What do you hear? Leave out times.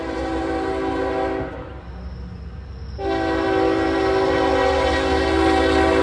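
Norfolk Southern freight train's diesel locomotive horn sounding two long blasts.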